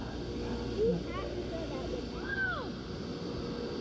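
Steady low rumble of heavy shipyard machinery, a crane working close by, with a constant droning hum.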